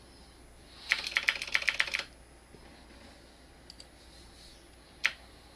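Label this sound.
keyboard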